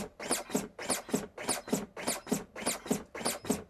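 LUCAS 2 battery-powered automated chest-compression device running on a CPR manikin, its piston driving the chest down and drawing it back up at a steady rate of about 100 compressions a minute. Each stroke down and each stroke up gives a short rising whir, so the whirs come in even pairs.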